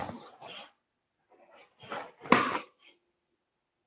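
A karate practitioner working through kata moves: two clusters of short, sharp huffs and rustles, one at the start and one about two seconds in, the second opening with a sharper hit.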